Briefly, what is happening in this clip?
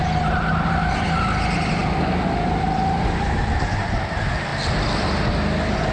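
Onboard sound of a rental go-kart driven at speed: a loud, steady rumble with a whine that rises and falls as it speeds up on the straights and slows for the corners. Short higher squeals come and go, likely the tyres sliding through the turns.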